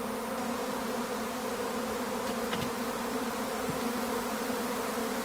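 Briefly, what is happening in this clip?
A honeybee swarm in flight overhead: the steady, dense hum of a mass of bees in the air as the colony swarms.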